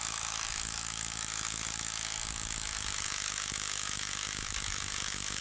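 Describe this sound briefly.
DeWalt cordless driver running steadily at one speed, spinning the scroll of a three-jaw lathe chuck through its key socket. The freshly cleaned and oiled scroll turns freely.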